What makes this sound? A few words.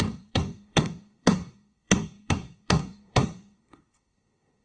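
hammer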